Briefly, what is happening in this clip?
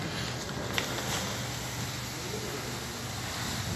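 Hose-fed disinfectant sprayer misting inside a lift car, a steady hiss with a few faint clicks.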